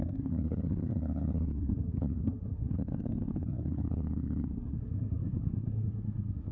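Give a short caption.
Triumph Scrambler 1200 XC's parallel-twin engine running steadily at cruising speed.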